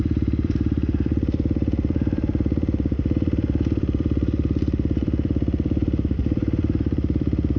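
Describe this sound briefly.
Husqvarna dirt bike engine running at low speed as the bike rolls over rough grass.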